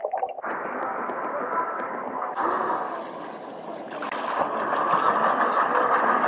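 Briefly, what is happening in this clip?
Rushing water of a waterfall pouring into a pool, a dense steady roar.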